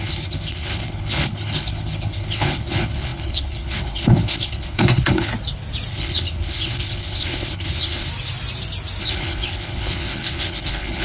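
Loose hay rustling as it is pushed by hand into a homemade particle-board hay press, with three sharp knocks about four and a half seconds in. Faint bird chirps in the background.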